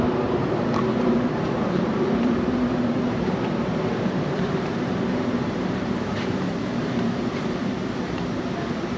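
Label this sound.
motor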